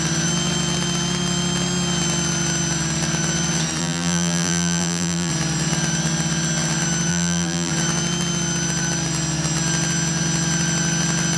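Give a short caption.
Quadcopter drone's electric motors and propellers buzzing steadily in flight, heard up close from its own onboard camera, the pitch wavering slightly as the motor speeds shift.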